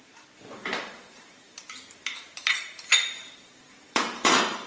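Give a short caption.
Metal spoon clinking and tapping against a steel mixing bowl: a run of separate sharp clinks, a few with a short metallic ring.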